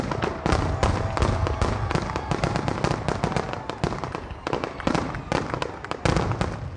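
Aerial firework shells bursting in a dense, continuous volley, many booms and crackling reports a second with a deep rumble under them.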